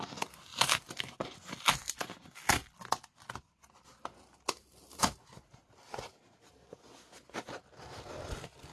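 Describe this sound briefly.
Cardboard shipping box being cut and torn open by hand.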